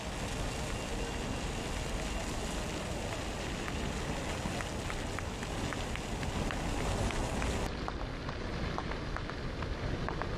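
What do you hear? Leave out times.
City street ambience: a steady hum of traffic and the outdoor bustle.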